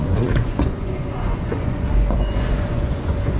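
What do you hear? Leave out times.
Airport terminal hall ambience: a steady low rumble of building and crowd noise with indistinct voices, a faint intermittent tone, and a few sharp clicks or knocks.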